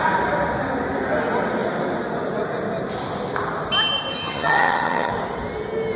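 Voices talking and calling out in a gymnasium hall during a wrestling bout, with a short shrill referee's whistle about four seconds in, followed by a couple of rising shouts.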